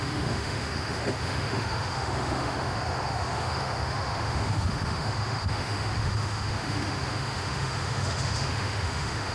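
A steady, high-pitched insect trill over a low hum, with a few light bumps around the middle.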